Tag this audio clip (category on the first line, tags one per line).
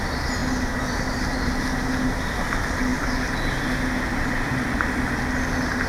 Soundscapes > Nature
Dendrophone
field-recording
modified-soundscape
natural-soundscape
raspberry-pi
sound-installation
soundscape
weather-data